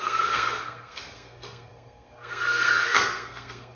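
A woman breathing hard from exertion, with two forceful breaths about two and a half seconds apart. It is huffing and puffing while holding a plank and lifting a leg.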